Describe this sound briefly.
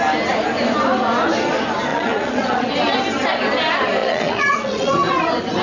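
Crowd chatter: many women's voices talking at once around dining tables in a large room, a steady hubbub of overlapping conversation with no single voice standing out.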